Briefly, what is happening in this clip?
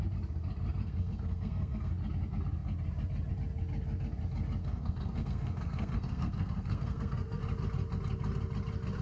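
Twin-turbo 383 ci stroker small-block V8 of a 1955 Chevrolet 3100 pickup running steadily with a deep, even rumble.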